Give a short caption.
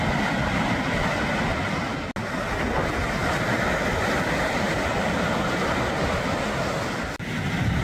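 Sea waves breaking and washing up a sandy beach: a steady rushing noise with a heavy low rumble.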